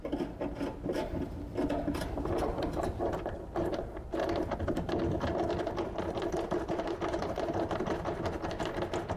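A small handheld power tool running in a few runs, its motor whirring with a rapid mechanical clatter. The longest run comes about halfway through and stops about a second before the end.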